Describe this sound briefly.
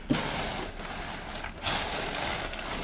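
Plastic trash bags and plastic wrapping rustling and crinkling as they are pulled around and handled close to the microphone.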